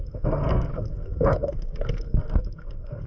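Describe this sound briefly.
Underwater scuba breathing.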